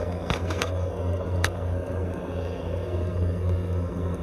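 A steady low engine drone, with a few light clicks in the first two seconds.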